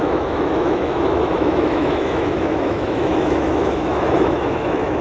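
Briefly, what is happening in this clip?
Steady in-cabin road noise of a vehicle driving slowly on a rough dirt road: engine and tyres heard from inside.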